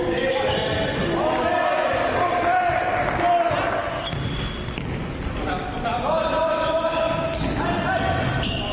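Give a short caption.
Basketball game sounds in a large gym: a ball bouncing on the hardwood court, with players' voices calling out and echoing around the hall.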